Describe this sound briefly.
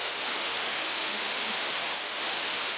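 Steady rush of water from a stream or cascade running through the cave, an even, unbroken noise.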